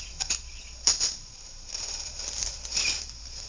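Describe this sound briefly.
Sun conure scuffling on a laptop as it attacks the screen's edge with its beak: irregular short scratchy bursts of wing flaps, beak and claws against plastic and keys.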